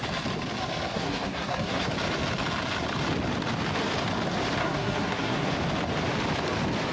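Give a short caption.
Loud, steady wind buffeting a head- or chest-mounted camera's microphone while a snowboard slides and carves over packed snow at speed.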